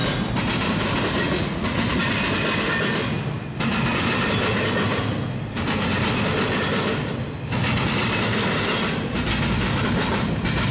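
Double-stack intermodal train's container well cars rolling past, steel wheels on the rails making a steady loud rumble that dips briefly every two seconds or so.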